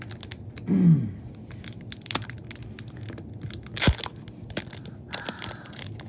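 Foil wrapper of a Pokémon card booster pack being torn open by hand and crinkling, with many small crackles and one sharp crack a little past three and a half seconds in.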